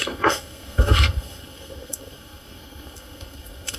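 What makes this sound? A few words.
plywood pieces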